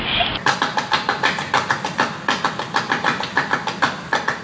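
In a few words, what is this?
hand clapping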